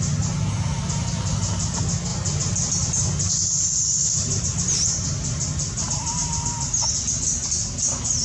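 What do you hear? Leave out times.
Forest ambience.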